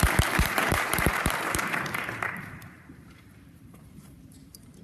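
Audience applauding, with one pair of hands clapping loudly close by; the applause dies away about three seconds in.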